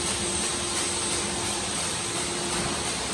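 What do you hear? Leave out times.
Müller Martini Tempo saddle stitcher running, a loud, steady machine noise with a faint steady hum through most of it.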